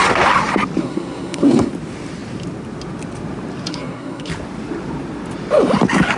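Rustling and scraping of waterproof clothing rubbing right at the phone's microphone, with two sharp knocks about a second and a half and one and a half seconds in; it quietens in the middle and the rustling picks up again near the end.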